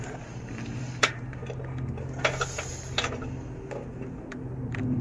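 A handful of sharp, irregular metallic clicks and taps as hands and tools work at a stuck oil filter under a small car, the loudest about a second in, over a low steady hum.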